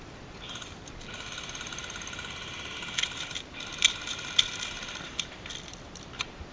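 Airsoft rifle's high-capacity magazine being wound, a fast ratcheting for about three seconds, followed by several separate sharp clicks as the rifle is handled.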